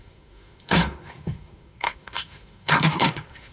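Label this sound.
drill press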